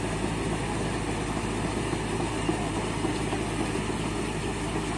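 Kobelco SK210 excavator's diesel engine idling steadily, with no revving.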